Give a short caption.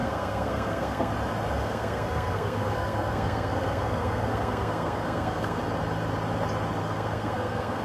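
A camp stove burning steadily under the cook pot, with a few sharp crackles and clicks.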